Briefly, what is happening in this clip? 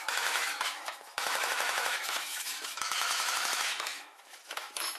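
A hand body hammer beats rapidly on a sheet-metal floor panel, working around the edge of a pressed-in recess to shape the new floor pan. The blows are ringing and come in quick runs.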